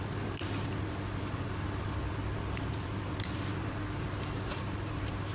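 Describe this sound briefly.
A few small sharp clicks, three of them clear, as a steel fishing hook and a copper-wire-wound hook cluster are handled between the fingers, over a steady low hum.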